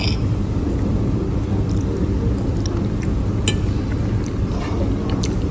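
Metal fork scraping and tapping on a ceramic plate while picking up pasta in cream sauce: a brief high squeak near the start and a sharp clink about three and a half seconds in, over a steady low background hum.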